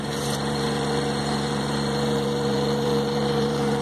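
Engine running steadily at a constant speed, driving the screw auger of a fertilizer spreader hopper, with a single light knock just at the start.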